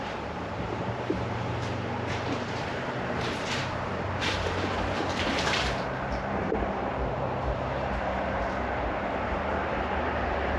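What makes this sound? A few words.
road traffic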